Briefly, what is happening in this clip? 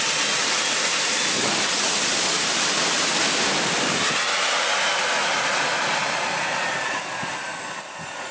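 Jetcat P20-SE miniature turbine jet engine running on a test stand.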